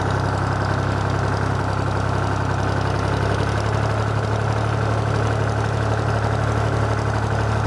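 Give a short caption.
Al-Ghazi farm tractor's diesel engine running steadily at low revs as the tractor creeps forward in low gear.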